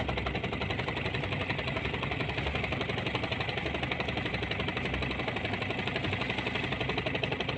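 A small wooden fishing boat's engine running steadily under way, with a rapid, even beat.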